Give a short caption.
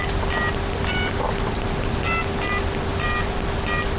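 A telephone keypad being dialed: a string of short two-tone touch-tone beeps, one per key press, spaced unevenly as a number is punched in, over a faint steady hum.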